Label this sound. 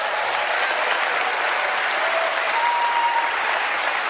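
audience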